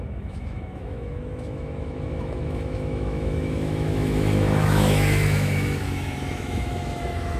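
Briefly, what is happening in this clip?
A motor vehicle drives past.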